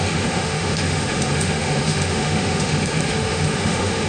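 Food deep-frying in hot oil: a steady sizzle with scattered small pops, over a low steady hum.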